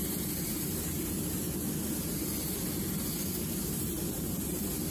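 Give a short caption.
Steady rushing air of a paint booth's ventilation.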